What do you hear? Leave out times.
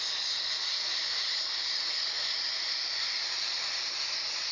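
Handheld sandblaster blasting abrasive against a rusty metal sign base.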